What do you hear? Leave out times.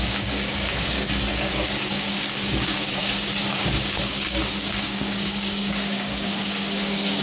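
Food sizzling in hot oil in a cooking pan, with scattered clicks and low knocks from stirring, over a steady low hum.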